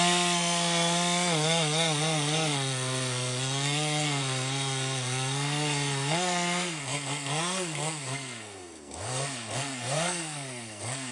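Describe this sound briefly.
Husqvarna 395XP chainsaw, a 94 cc two-stroke, cutting through a thick rain-tree log. It holds full throttle for two long cuts, broken by quick revs.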